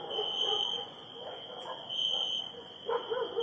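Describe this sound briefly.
Dogs barking on and off over a bed of crickets.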